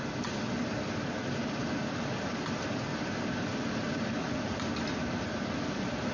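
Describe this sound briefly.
A thickening glaze boiling in a stainless saucepan, stirred with a metal spoon that clicks and scrapes against the pan.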